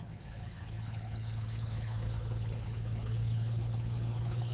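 Loud car engine and exhaust holding a steady, unchanging engine note, swelling in loudness over a few seconds and easing off near the end. The car is not being punched hard; it is running at low revs in a high gear.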